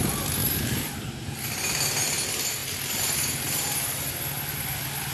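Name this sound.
jackhammer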